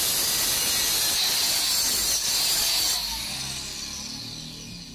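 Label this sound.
tile cutter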